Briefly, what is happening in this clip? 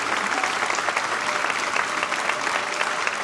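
A large audience applauding steadily.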